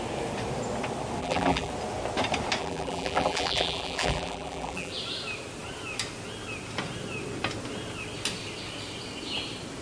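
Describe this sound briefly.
Scattered sharp wooden knocks and taps as log rafters and a ladder are handled.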